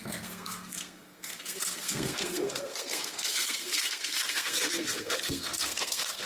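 Scissors snipping through a thin translucent template sheet, with soft crinkling and clicks as the sheet is handled and cut.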